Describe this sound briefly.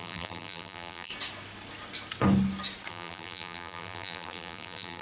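Kenneth Wells-design pop-pop boat running on a spirit burner, giving only faint quick ticking.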